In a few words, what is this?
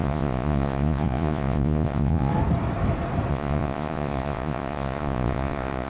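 fire engine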